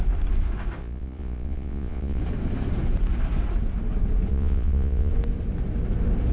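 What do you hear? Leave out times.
Airbus A330-200 cabin noise during landing: a steady rumble of engines and airflow.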